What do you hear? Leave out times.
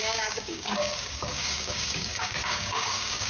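Stir-frying in a very hot wok: aromatics sizzling steadily in oil while a spatula scrapes and clacks against the wok, with frequent short knocks.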